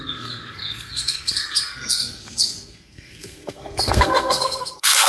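Small birds chirping in short high calls, a low thump about four seconds in, then near the end a sudden loud rush of water starts pouring over raw whole chickens on a tray.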